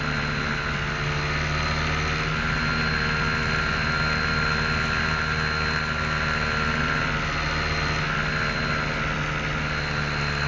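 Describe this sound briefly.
Paramotor engine and propeller running steadily close to the microphone.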